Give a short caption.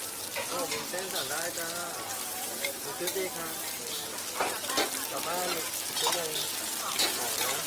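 Prawns sizzling in small metal pans over gas burners, a steady frying hiss.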